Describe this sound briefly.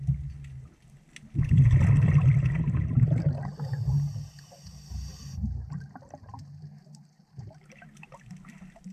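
Scuba diver breathing through a regulator underwater.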